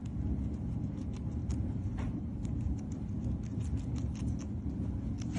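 Guinea pigs chewing romaine lettuce: a quick run of small, crisp crunching clicks, with one louder crunch near the end, over a steady low rumble.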